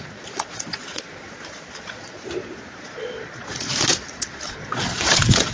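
Branches and undergrowth rustling and crackling as someone pushes through dense forest brush on foot, with scattered small snaps and two louder brushing crashes near the end.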